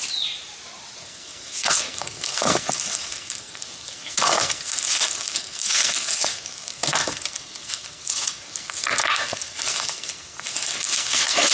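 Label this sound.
knocking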